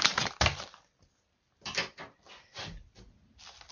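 Foil blind-bag booster pack crinkling and tearing as it is opened by hand: a dense spell of crackling for about a second, then after a short pause a few scattered crinkles.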